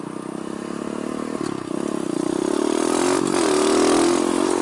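Pit bike engine running as the bike rides across the intersection. It grows louder about two seconds in as it accelerates, and its pitch dips and climbs again around three and a half seconds in.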